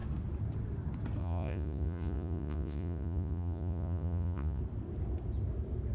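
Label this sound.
tennis ball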